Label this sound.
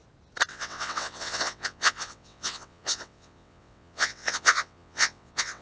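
scraping tool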